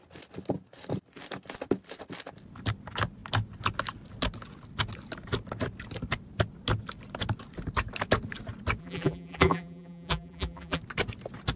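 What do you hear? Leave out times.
Slime being squeezed, pressed and kneaded by hand: a dense run of sticky, wet clicks and pops.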